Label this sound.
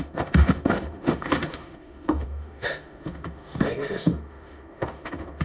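cardboard box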